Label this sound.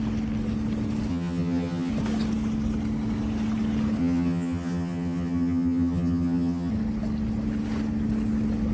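boat engine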